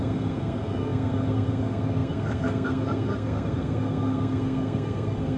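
Steady cabin noise of a CRJ700 airliner in flight shortly after takeoff: a constant rush of air and engine hum from its rear-mounted GE CF34 turbofans, with steady tones running through it.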